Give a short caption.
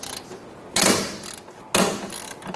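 Socket ratchet clicking in irregular strokes.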